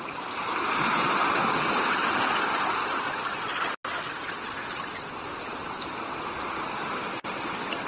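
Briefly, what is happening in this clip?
Gentle ocean waves washing in and drawing back.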